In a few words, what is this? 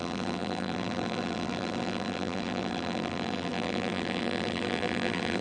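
machinery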